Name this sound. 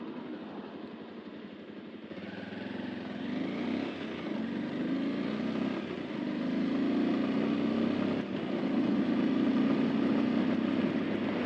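motorcycle engine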